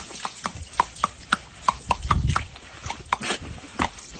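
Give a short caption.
A dog biting and snapping at a stiff-bristled hand brush.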